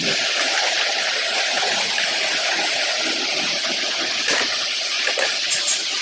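A few sharp knocks and clicks, the two loudest close together about four and a half seconds in, as an LED TV is set and hooked onto its wall-mount brackets, over a steady background hiss.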